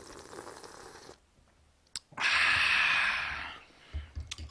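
A person slurping spicy stew broth: a softer slurp, then after a click a loud, longer slurp of about a second and a half, followed by a few low thuds near the end.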